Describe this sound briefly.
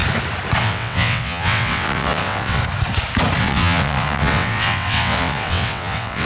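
Black-powder muskets firing blanks in a re-enacted Civil War battle: many shots cracking irregularly and overlapping.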